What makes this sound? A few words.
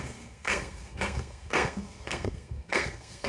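footsteps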